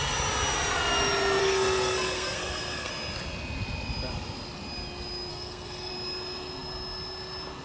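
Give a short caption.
Radio-controlled T-28 model aircraft flying, its motor and propeller giving a steady high whine that drifts in pitch as it manoeuvres.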